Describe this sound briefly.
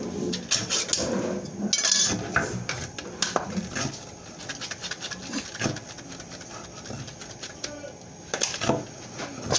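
Kitchen prep clatter: irregular knocks and clicks of a knife, utensils and a small can on a wooden cutting board.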